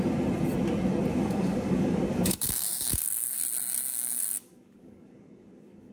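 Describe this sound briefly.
MIG welder laying short tack welds on a steel shock mount bracket, four bursts of crackling arc noise.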